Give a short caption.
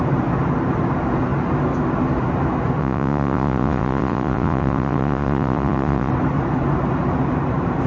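Boeing 737 MAX 8 cabin noise at cruise beside its CFM LEAP-1B engine: a constant low drone of engine and rushing air with a steady hum underneath.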